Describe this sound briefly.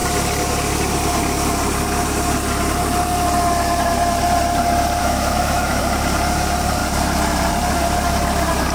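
Tractor engine running steadily while driving a Maschio Virat rotavator (PTO-driven rotary tiller) through dry soil and stubble. A steady high whine runs through the constant mechanical noise.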